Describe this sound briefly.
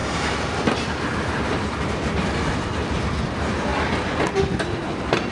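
Freight train's covered hopper cars rolling past, steel wheels clacking over the rail joints in a steady run of clicks over a continuous rumble.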